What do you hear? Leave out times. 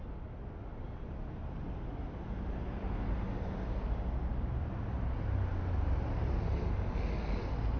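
Road traffic on a city street: cars driving past.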